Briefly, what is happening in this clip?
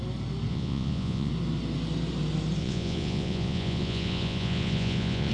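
A field of front-wheel-drive dirt-track race cars running hard around the oval, several engines overlapping in one continuous drone.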